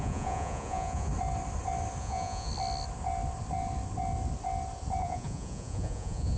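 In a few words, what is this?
crossing bell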